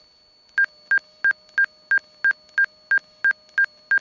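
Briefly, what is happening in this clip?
Angle-of-attack stall warning beeping.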